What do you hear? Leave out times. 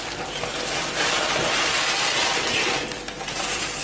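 Soft, faint rustling and scraping of dry four-grain porridge flakes as a metal measuring cup scoops them out of a plastic tub, with a few small clicks.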